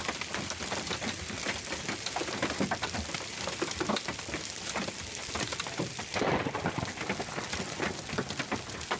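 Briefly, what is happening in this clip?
Hail and rain pelting wet grass and standing water: a loud, dense clatter of many small impacts and splashes.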